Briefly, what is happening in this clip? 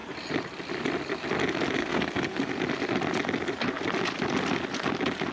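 Footsteps crunching on a loose gravel road at a running pace.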